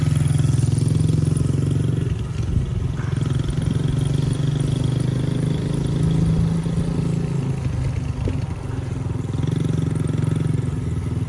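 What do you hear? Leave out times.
Yamaha TT-R110 youth dirt bike's 110 cc four-stroke single-cylinder engine running as the bike is ridden along, its note mostly steady and easing off briefly a few times.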